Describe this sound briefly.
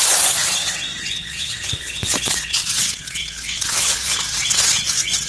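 Dry bamboo leaves rustling and crackling as a cat shifts and rolls on the leaf litter under a petting hand, in three louder bursts.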